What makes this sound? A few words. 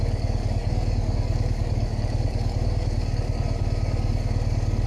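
motorcycle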